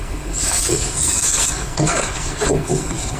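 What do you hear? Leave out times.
Pages of a paperback colouring book being leafed through by hand: paper rustling.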